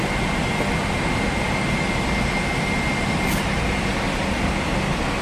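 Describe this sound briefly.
Steady rushing air and low hum of a Boeing 777-300ER's cabin ventilation while the aircraft waits to depart, with a faint thin whine running through it. A few short paper rustles come from a seat-guide booklet being handled.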